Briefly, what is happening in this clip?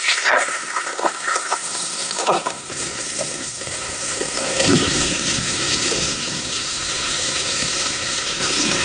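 Garden hose pipe spraying a strong jet of water onto a concrete courtyard floor and plants.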